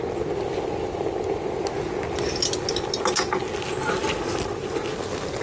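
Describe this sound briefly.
A lidded iron karahi of potato and aubergine curry simmering on the stove with a steady sizzle.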